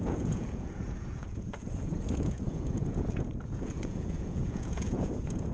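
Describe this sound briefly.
Wind buffeting the microphone while a Giant enduro mountain bike rides over a snow-covered trail: a steady low rumble from the tyres and wind, with many small clicks and rattles from the bike over bumps.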